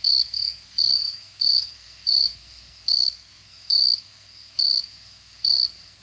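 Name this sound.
cricket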